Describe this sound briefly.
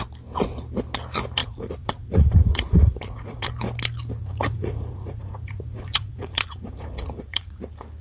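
Raw baby carrots bitten and chewed close to the microphone.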